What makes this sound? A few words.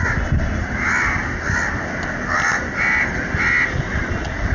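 crow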